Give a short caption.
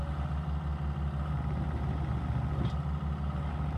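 Terex TC75 compact excavator's diesel engine running steadily at low speed.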